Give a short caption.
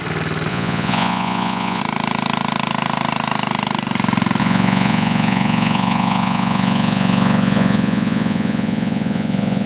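Small youth ATV engine running as the quad is ridden around, its note stepping up and down with the throttle. It is loudest in the first part and fades for a while as the quad moves farther off.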